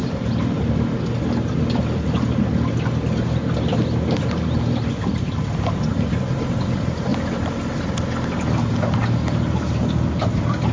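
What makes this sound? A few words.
boat motor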